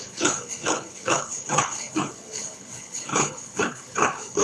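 Scissors snipping along a marked line in a sheet of sewing material: a steady run of short cuts, about two a second, with a brief pause a little past the middle.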